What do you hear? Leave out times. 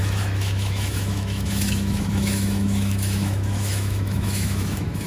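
An engine or motor running steadily with a low hum, with short scraping strokes of a steel trowel spreading wet concrete over a wooden mould.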